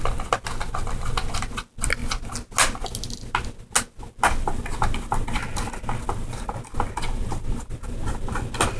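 Precision Phillips screwdriver turning out the screws of a laptop's memory-compartment door: a run of small, irregular clicks and scrapes of the tool in the screw heads, with a couple of sharper clicks about two and a half and four seconds in.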